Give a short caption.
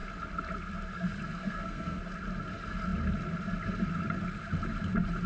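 Water rushing and splashing along the hulls of a small trimaran under sail, with wind buffeting the microphone.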